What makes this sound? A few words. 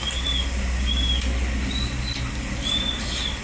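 chewing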